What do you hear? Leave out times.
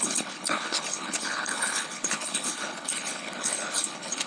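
Hand knitting with metal needles: faint, irregular light clicks and clinks as the needles work the stitches.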